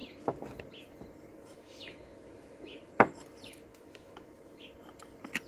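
Stones being set by hand among other stones and a small clay flowerpot in a terracotta bowl, giving a few light clicks and one sharp knock about three seconds in. Small birds chirp in the background.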